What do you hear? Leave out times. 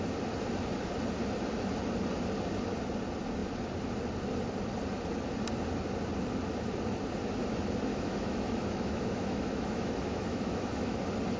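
Steady low rumble of an idling vehicle, heard from inside its cab, unchanging throughout.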